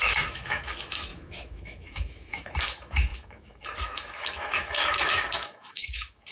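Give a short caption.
A small dog biting and nosing at plastic cat toys: irregular rattling, scraping and clattering.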